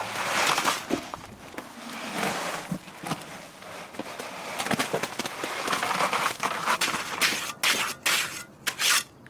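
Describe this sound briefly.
Wet concrete sloshing out of a bucket onto steel mesh and plastic sheeting, and a steel trowel scraping and spreading it, in irregular strokes.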